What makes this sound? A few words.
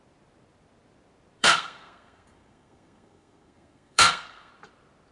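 pistol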